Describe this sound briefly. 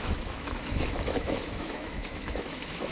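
Gravel bike riding along a gravel farm track: tyres crunching and rolling over loose stones, with small clicks and knocks from the bike, and low wind buffeting the microphone.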